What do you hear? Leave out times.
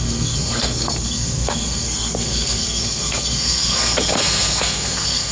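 Crickets chirping steadily in a fast repeating pulse.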